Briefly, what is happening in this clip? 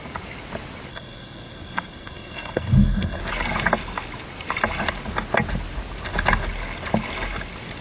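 Irregular sharp clicks and knocks from a spinning rod and reel and a plastic kayak hull as a bass is fought and landed.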